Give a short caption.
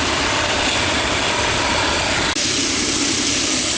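Wood lathe running with a steady hum while sandpaper is pressed against the spinning colored-pencil-and-epoxy bowl, giving a loud, even sanding hiss.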